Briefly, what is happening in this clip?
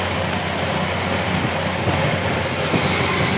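Fishing boat's engine running steadily under way, a low even drone, with rushing water and wind over it.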